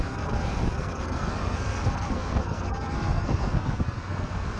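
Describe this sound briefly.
Steady highway road noise at speed: tyres on asphalt and wind buffeting the microphone, with a Scania S500 tractor-trailer running alongside.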